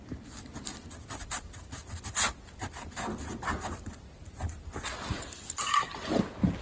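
Ballpoint pen writing on a paper legal pad: faint scratching strokes with a few light ticks. The writing stops around five seconds in, followed by a light knock.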